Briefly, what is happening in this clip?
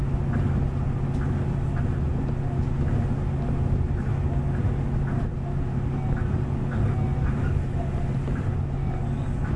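Interior of a moving Tokyo Monorail car running along its straddle-beam track: a steady rumble with a constant low hum.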